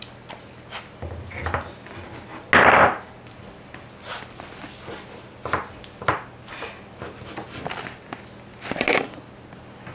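Wooden pegs of a Nina Ottosson Dog Fighter puzzle board knocking and clattering as a puppy noses and paws at them: scattered light clicks, with two louder knocks, about two and a half seconds in and near the end.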